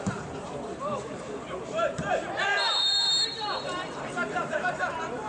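Referee's whistle blown once, a steady high tone held for almost a second about two seconds in, over players and onlookers shouting.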